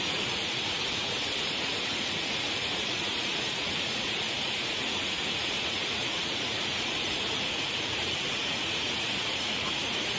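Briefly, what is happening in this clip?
Small waterfall pouring over rocks into a shallow pool: a steady rush of water.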